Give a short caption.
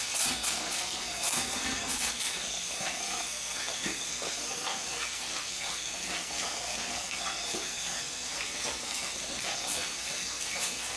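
Wire whisk clattering against the side of a metal saucepan in short bursts of rapid ticks as cornmeal is whisked into boiling water.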